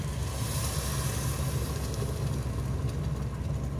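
Blended tomato poured into a hot pot of browned onion, garlic and ginger, hissing and sizzling, loudest about half a second in and then easing off. A steady low hum runs underneath.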